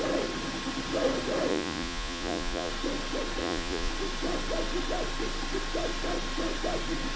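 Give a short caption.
A Creality Ender-7 3D printer printing: its motion makes rapidly changing warbling tones over a steady fan hiss.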